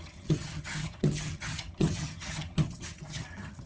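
A sticky lint roller rolled over a fabric card-breaking mat to pick up small scraps, in about five strokes. Each stroke starts sharply and trails off.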